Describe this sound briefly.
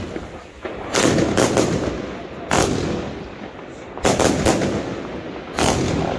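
A 'Treasure Hunter' consumer firework cake firing repeated shots.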